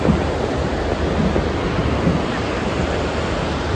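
Steady rushing noise of wind and the river far below. A couple of low buffeting thumps from wind on the microphone come near the end.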